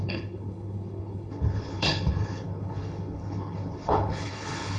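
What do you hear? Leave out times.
Hands pressing and spreading a ball of rice-flour dough flat on a floured stone countertop.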